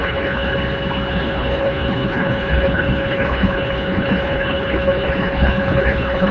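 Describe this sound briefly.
Steady hum of a 450 kW induction melting furnace, one held tone with fainter higher ones, under a rushing, rumbling noise that slowly grows louder as molten copper pours from the tilted furnace.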